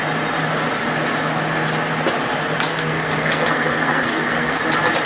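A steady low electrical or room hum with scattered faint computer keyboard clicks, which come in a quick run near the end as a name is typed in.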